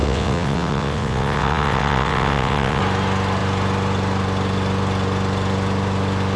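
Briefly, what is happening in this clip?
Craftsman auto-choke push mower's small single-cylinder engine pull-started, catching on the first pull and revving up to a steady run.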